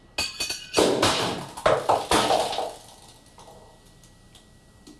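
Kitchen knife blade scraping and clinking against a glass champagne bottle: a few clinks, then several loud scrapes over the first three seconds.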